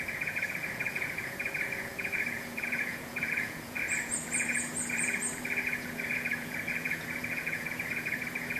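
Wild animal calls from roadside trees: a continuous shrill chorus that pulses about twice a second, with a quick run of about seven high chirps about halfway through.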